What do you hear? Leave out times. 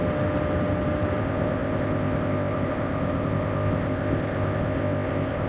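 Machinery at a deep borehole drilling site running steadily: a constant drone with a few held humming tones that does not change.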